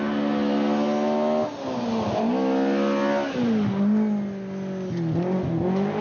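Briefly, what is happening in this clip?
Rally cars driven hard on a gravel stage, one after another: first an air-cooled Volkswagen Beetle.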